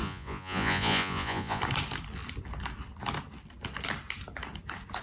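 Irregular crackles and crunches from a crinkling Hippeas chickpea-puff bag and a crunchy puff being chewed.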